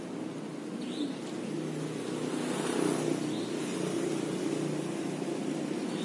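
Road traffic going by: a steady low engine rumble that swells about halfway through, with a few short high chirps over it.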